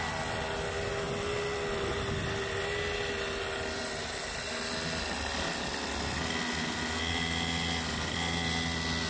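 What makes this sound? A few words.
pocket bike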